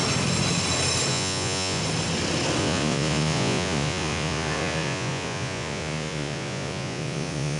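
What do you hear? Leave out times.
Street traffic.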